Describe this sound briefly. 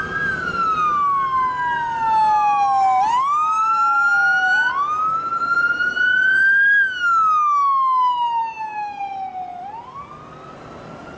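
Emergency vehicle sirens on responding fire apparatus wailing, several at once with overlapping rises and falls, over a steady low engine hum.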